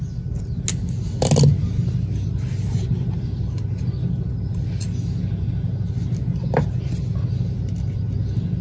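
Pliers working the end of a thin aluminium tube, crimping and bending it. There are a few sharp metal clicks, a louder knock just under one and a half seconds in and another click later, over a steady low rumble.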